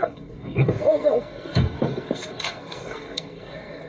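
Mostly a boy's voice saying "no", followed by a few sharp clicks and knocks, the loudest about two seconds in.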